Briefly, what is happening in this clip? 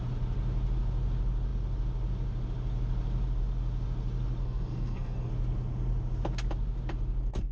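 Semi-truck's diesel engine running steadily, heard from inside the cab.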